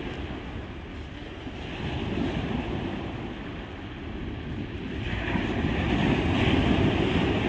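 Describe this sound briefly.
Sea waves breaking and washing up a pebble beach, in surges.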